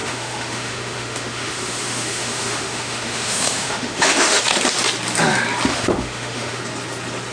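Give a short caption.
Styrofoam shipping cooler being worked open by hand.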